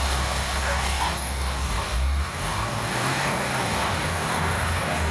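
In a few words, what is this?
dump truck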